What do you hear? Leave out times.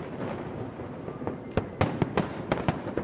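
Dense barrage of aerial firework shells bursting, sharp booms in quick succession over continuous crackling.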